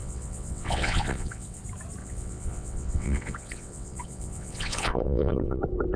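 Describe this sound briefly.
Water splashing and sloshing as a snook is held at the surface for release, with insects buzzing steadily in the background.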